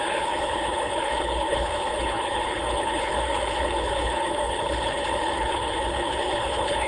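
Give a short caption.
Aircraft engine running steadily in flight, a constant even drone with a low rumble underneath.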